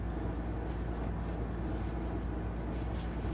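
Steady low hum and hiss of room noise, unchanging throughout, with no speech.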